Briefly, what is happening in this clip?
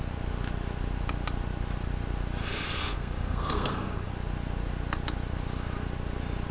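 A few sparse clicks at a computer, several coming in quick pairs, over a steady low hum.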